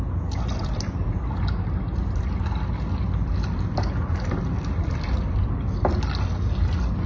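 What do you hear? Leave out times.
Dissolved caustic soda (lye) solution being poured slowly in a trickle into a large batch of used frying oil for soap.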